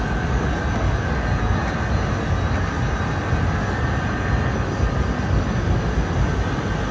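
Steady low rumble of outdoor city ambience, even throughout with no distinct events.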